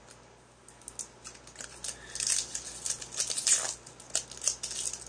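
A lipstick being opened by hand: a series of small plastic clicks and short scraping, rustling noises, densest around the middle.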